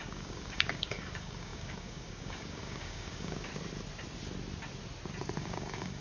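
Tortoiseshell cat purring, a faint, steady low rumble, with a few soft clicks about half a second in.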